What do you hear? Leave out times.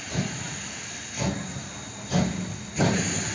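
ČSD class 555.0 steam locomotive pulling away.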